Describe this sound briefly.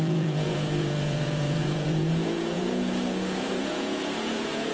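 Jeep 4.6-litre stroker straight-six running on an engine dyno.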